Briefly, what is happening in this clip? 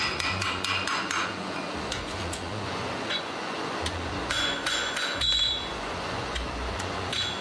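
A blacksmith's hand hammer striking red-hot steel on an anvil in quick, ringing blows as a hoe blade and its neck are forged.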